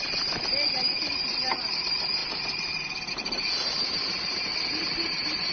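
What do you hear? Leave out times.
Crash-damaged Mahindra Bolero's engine starting and running with its front end stripped open.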